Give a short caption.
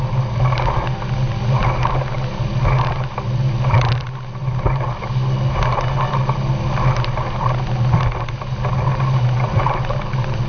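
Motorboat engine running with a steady low drone while the boat is under way, over a constant rush of noise.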